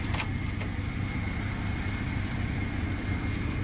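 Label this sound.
engine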